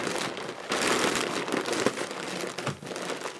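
Newsprint packing paper crinkling and crumpling as it is wrapped tightly around a crystal glass, the rustling easing off near the end.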